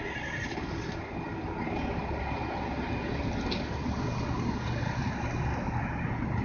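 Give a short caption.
A single-car light rail train passing through a road intersection among car traffic, with a steady rumble of wheels and road noise.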